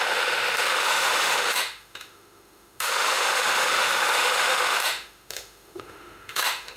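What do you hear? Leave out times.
Clicks and knocks of AA batteries and a battery holder being fitted into a Bauer S 204 XL Super 8 camera.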